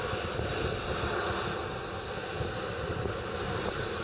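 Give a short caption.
Boeing 737-800's CFM56-7B jet engines running at low taxi thrust as the airliner taxis past. A steady rumbling hiss that grows slightly louder as it draws close.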